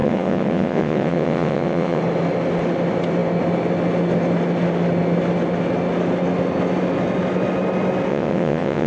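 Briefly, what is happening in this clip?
Steady rush of wind and road noise on a motorcycle-mounted camera at riding speed, with the motorcycle's engine humming underneath.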